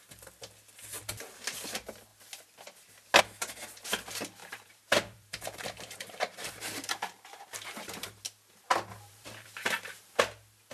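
Packaging and plastic parts of a motorcycle dash camera kit being handled and unpacked: irregular clicks, taps and knocks with some rustling, over a steady low hum.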